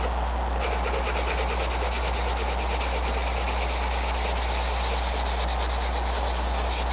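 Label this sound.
colored pencil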